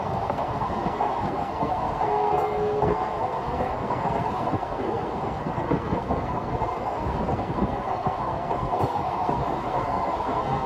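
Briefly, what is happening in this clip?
Passenger train coaches running at speed on an elevated viaduct, heard from an open coach window: a steady, even rush of wheels on rail with rattle from the running gear.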